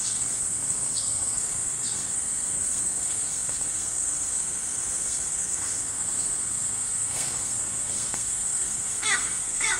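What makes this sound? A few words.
crow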